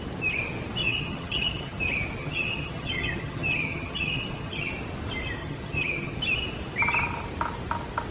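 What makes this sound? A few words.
bird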